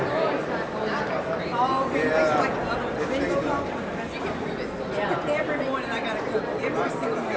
Polling Place People, Houston, Texas - polling place 2012, Holy Name Catholic Church, 1912 Marion St., 77009
*Binaural* 300 or so people crammed into a basketball gymnasium on the last day to vote early.
Church Audio CA14>Tascam DR100 MK2
TX, USA, 2 November 2012, 17:45